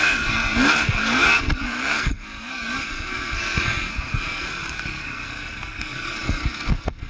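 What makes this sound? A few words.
dirt bike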